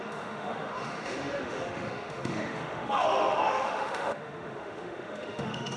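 Badminton doubles rally on a wooden indoor court: sharp clicks of rackets striking the shuttlecock and high squeaks of shoes on the floor, in a reverberant hall. About three seconds in, a loud burst of voices lasts a little over a second.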